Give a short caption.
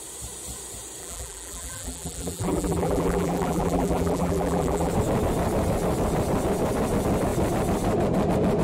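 Formula One car being started with an external starter.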